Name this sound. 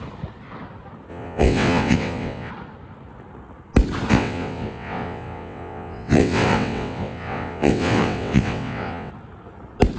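fireworks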